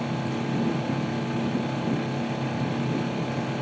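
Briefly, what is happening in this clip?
Small boat motor running at a steady speed, a constant engine drone.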